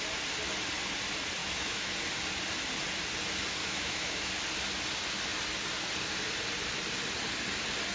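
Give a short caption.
Steady cabin noise of a McDonnell Douglas MD-80 taxiing: its rear-mounted jet engines at taxi power and the cabin air make a constant hiss over a faint low hum.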